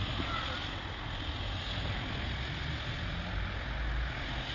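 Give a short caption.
Single-disc rotary floor scrubber running steadily, its motor humming and its brush scrubbing foamy shampoo into a wet rug, the low rumble swelling and easing as the machine is swung across it.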